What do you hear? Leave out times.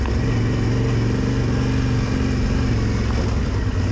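Yamaha Ténéré 700's parallel-twin engine running as the motorcycle is ridden along a dirt trail, its note holding steady for stretches and changing pitch a couple of times with throttle and speed.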